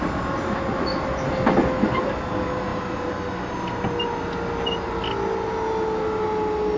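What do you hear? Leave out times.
Running sound inside a JR 211 series 5000-subseries electric train's motor car: the traction motor and gear whine falls steadily in pitch as the train slows, over a steady rumble of wheels on rail.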